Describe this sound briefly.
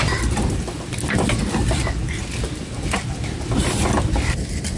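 Wood fire of coconut husks and sticks crackling, with a few scattered sharp snaps.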